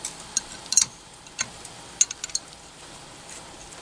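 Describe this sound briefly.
Irregular small clicks, taps and clinks of hand tools on a rusted shackle and chain hook as the seizing is cut away and adjustable wrenches are fitted to the shackle.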